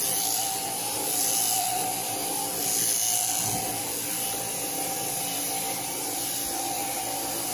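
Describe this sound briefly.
Sheep-shearing handpiece running steadily as it clips through a ram's fleece: a continuous mechanical buzz with a hum that wavers slightly in pitch.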